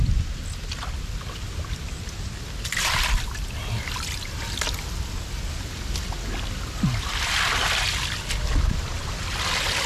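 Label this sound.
water splashing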